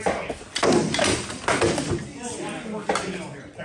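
Rattan swords striking shields and armour in a sparring exchange: about six sharp knocks, several in quick pairs in the first two seconds and a last one about three seconds in.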